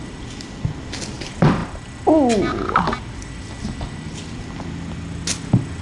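A kitten pouncing at a feather wand toy and tumbling into a fabric play tent: a few thumps and rustles, the loudest thump about one and a half seconds in. A short cry falling in pitch follows just after it.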